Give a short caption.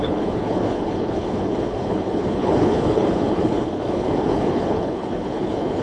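Steady low rumble of a car driving, heard from inside the cabin, with no distinct pitch or separate events.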